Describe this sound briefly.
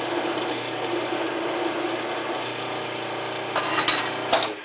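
Wood lathe running with a flat hand file scraping against spinning aluminum bar stock.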